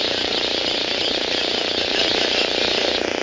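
Small electric motor and plastic spur-gear train of a Lego Technic robot dog running steadily as it cranks the legs to walk; the sound eases briefly near the end.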